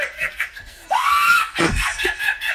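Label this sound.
laughter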